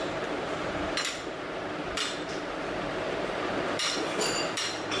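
Metal spoon clinking and scraping on a plate while mixing a cucumber, tomato and curd filling, over a steady hiss. The clinks come about a second apart, then four in quick succession near the end.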